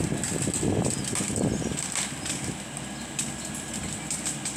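Branches of a corkscrew willow cracking and snapping in sharp, irregular crackles as an excavator's grab crane pulls its crown down, with a heavier rustling, breaking mass of wood in the first two seconds.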